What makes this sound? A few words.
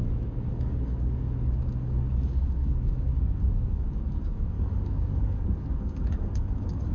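car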